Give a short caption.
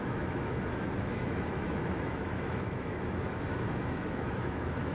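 Steady low road and engine rumble inside a car at highway speed.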